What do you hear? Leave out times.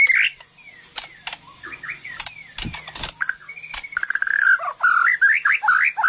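Caged white-rumped shama (Bornean 'murai borneo') singing loudly in quick, varied whistled phrases mixed with harsh rattling 'kretekan' chatter.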